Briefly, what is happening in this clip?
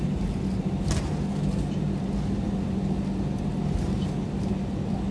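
Airbus A320 taxiing, heard from inside the cabin over the wing: the engines at taxi idle give a steady low rumble and hum.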